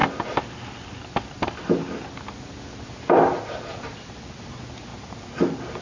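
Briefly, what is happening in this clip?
Kitchen knife slicing a tomato on a cutting board: a string of irregular knocks as the blade comes down on the board.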